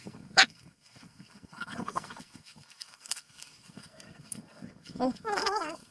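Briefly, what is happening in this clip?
Bamboo poles and cut leafy branches being handled while a bed frame is built, giving scattered knocks, clicks and leaf rustling. A few short pitched calls, the loudest sounds, come now and then.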